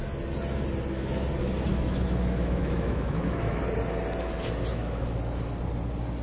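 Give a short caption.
Hangar 9 Showtime 50 RC plane's freshly overhauled OS Alpha 81 glow engine running steadily in flight, a distant drone whose pitch wavers slightly as the plane flies around.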